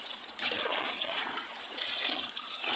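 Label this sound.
footsteps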